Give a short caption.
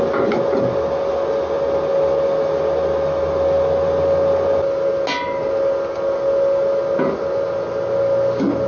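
Sharp metallic clacks and knocks as magnetic welding angle holders snap onto steel square tubing and the tubes are knocked into position. There are about seven strikes.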